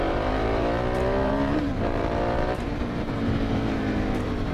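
Husqvarna 701 Supermoto's single-cylinder engine under way, heard from the rider's own mic. Its pitch climbs under throttle and drops about two seconds in, climbs briefly, drops again near three seconds, then slowly falls as the bike slows, with low wind rumble underneath.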